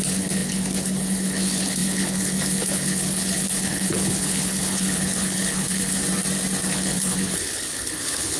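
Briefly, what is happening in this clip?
Oat pancake frying in melted butter in a nonstick pan: a steady sizzle with fine crackles.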